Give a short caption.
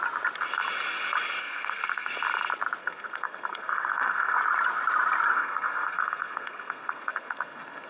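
Underwater reef ambience: dense, irregular crackling clicks, the crackle typical of snapping shrimp on a reef, heard with the camera under water.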